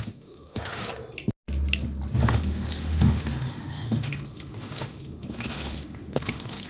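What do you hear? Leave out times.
A hand squishing and turning chicken pieces in a wet spice-and-oil marinade in a steel bowl: irregular wet squelches and light clicks.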